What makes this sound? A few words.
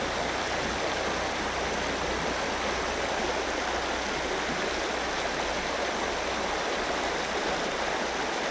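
creek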